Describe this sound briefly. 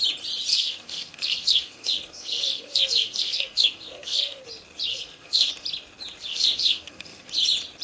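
House sparrows chirping in a fast, unbroken stream of short, high chirps.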